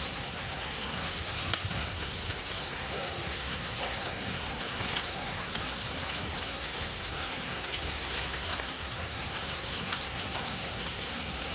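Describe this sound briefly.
Heavy rain falling steadily in a storm, with many scattered sharp drop impacts on surfaces.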